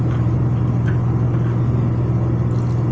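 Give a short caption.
A steady low hum with a few faint small taps over it.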